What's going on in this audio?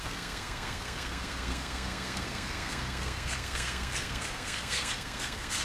collab-20220426 ParcGuineuetaPlacaCentral Birds Water Dogs Kids Nice Complex
Urban Ambience Recording in collab with La Guineueta High School, Barcelona, April-May 2022. Using a Zoom H-1 Recorder.
Water, Kids, Dogs